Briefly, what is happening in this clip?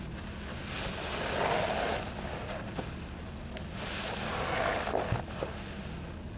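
A thick, suds-loaded foam sponge squeezed by hand, the foam squelching and crackling in three swells.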